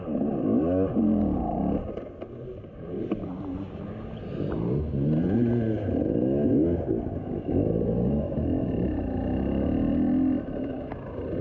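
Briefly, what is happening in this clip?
Enduro motorcycle engine heard from on the bike.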